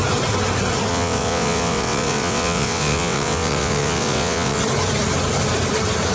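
A swarm of honeybees buzzing with a steady low hum as the swarm crowds into a hive entrance.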